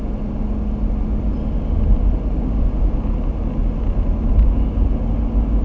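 Steady low rumble of a car driving on a highway, engine and tyre noise heard from inside the cabin, with a steady low hum through it.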